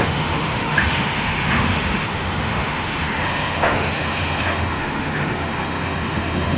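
Ballast train wagons rolling slowly past with a steady noisy rumble and scattered knocks, as the ballast plough wagon drags its blade through loose ballast stones.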